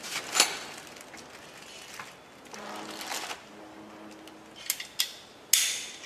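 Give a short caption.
Unpacking handling noise: a plastic bag of small welding-set tools crinkling and hard parts being set down on a corrugated plastic sheet, with several sharp clacks spread through.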